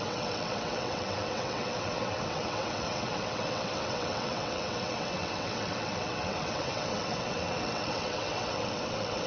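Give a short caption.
Turbojet engine, taken from a T-39 trainer aircraft, running steadily in a stationary jet funny car: a loud roar with a high turbine whine.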